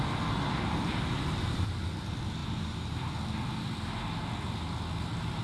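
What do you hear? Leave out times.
Steady mechanical noise on board a ship, a low rumble with a hiss over it, with no distinct strokes or beats.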